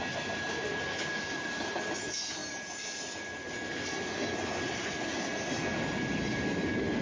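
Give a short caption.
Freight train rolling through a grade crossing: steel wheels rumbling and clacking over the rails while the crossing's warning bell rings steadily.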